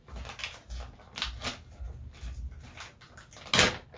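Clear plastic bag crinkling and rustling as it is handled and opened, in short irregular bursts, with one sharper, louder crinkle near the end.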